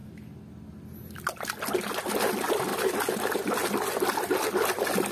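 Water splashing and sloshing in a plastic basin as a hand scrubs a muddy toy figure in soapy water. The splashing starts about a second in, after a quiet moment.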